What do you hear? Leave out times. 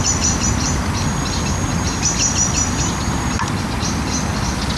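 Insects chirping in repeated short, high-pitched pulsing trills, one bout held as a steady high note, over a low steady rumble.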